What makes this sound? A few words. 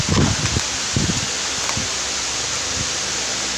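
coffee sachet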